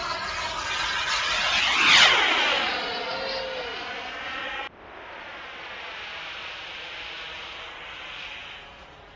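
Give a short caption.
Radio-controlled model jet making two fast low passes.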